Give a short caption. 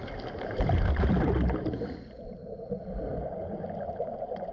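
Muffled gurgling and sloshing of seawater heard through a camera in a waterproof housing, with the sound surging loud and dropping away by turns.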